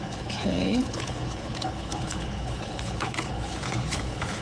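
Paper money and cash envelopes being handled: soft paper rustling with a few light clicks, and a brief wordless vocal sound just before a second in.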